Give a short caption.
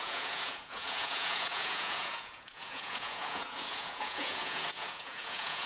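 Small battery-powered RC toy car driving on a tile floor.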